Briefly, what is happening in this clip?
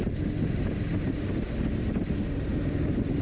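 Triumph Scrambler 900's parallel-twin engine running steadily while cruising at speed, under a constant rush of wind and road noise.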